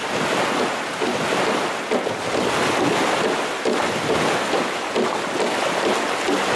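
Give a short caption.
Steady rushing water.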